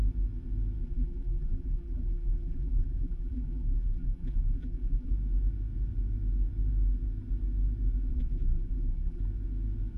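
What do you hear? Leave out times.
Cabin noise of a Boeing 757 taxiing: a steady low rumble with a faint hum, from the jet engines at idle and the aircraft rolling along the taxiway.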